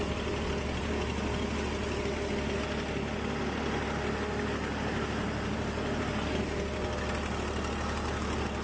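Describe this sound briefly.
Old HMT tractor's diesel engine running steadily under way, heard close up from the driver's seat.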